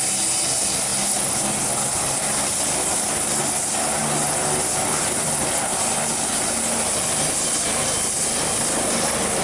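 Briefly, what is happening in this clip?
Helicopter turbine engine running at ground idle on the pad: a loud, steady hissing whine that does not change.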